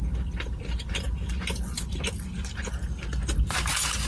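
Close-up chewing of a mouthful of chicken salad sandwich: many small wet clicks and smacks over a low steady rumble. A steady hiss comes in near the end.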